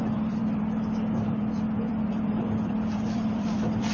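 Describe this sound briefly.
Running noise of a 253 series electric express train at about 80 km/h, heard inside the carriage: a steady rumble with a constant low hum.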